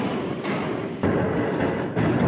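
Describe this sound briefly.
Metal clanking and knocking as a heavy cast engine housing hanging from a chain hoist is moved and fitted against an engine block.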